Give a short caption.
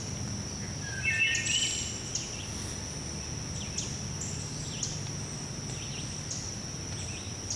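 Outdoor nature ambience.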